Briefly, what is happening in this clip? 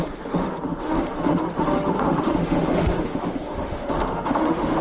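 Foes Mutz mountain bike ridden over slickrock: the rear hub's freewheel gives a steady ratcheting buzz as it coasts, over tyre and frame rattle.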